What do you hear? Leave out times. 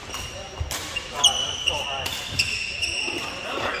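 Badminton rackets smacking shuttlecocks in sharp, irregular cracks that echo in a large hall. Sneakers squeak in short high chirps on the wooden court floor. Indistinct players' voices run underneath.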